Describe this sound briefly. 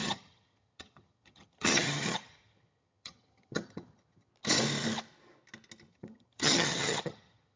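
Cordless power driver spinning out bolts from an aluminium oil cooler housing.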